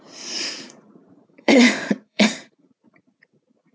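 A person coughing twice in quick succession about two seconds in, after a soft breathy intake of air.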